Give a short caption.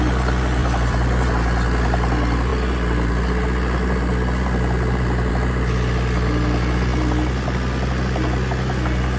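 Heavy diesel engine of earthmoving machinery running steadily.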